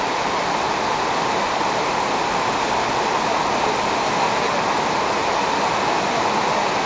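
Fast-flowing floodwater rushing steadily.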